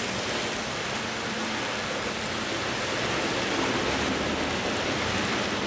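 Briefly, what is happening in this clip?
N-gauge model trains running on the layout's track: a steady rushing rumble of wheels on rail.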